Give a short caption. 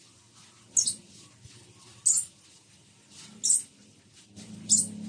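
A broom sweeping a sandy yard.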